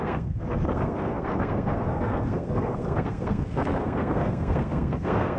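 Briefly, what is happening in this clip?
Mountain bike descending a rough dry dirt singletrack at speed: heavy wind noise on the camera's microphone over tyre rumble, with frequent short knocks and rattles as the bike hits bumps.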